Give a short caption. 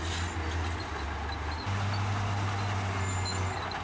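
Komatsu crawler bulldozer's diesel engine running under load as it pushes rock and dirt, its low note dipping and rising several times.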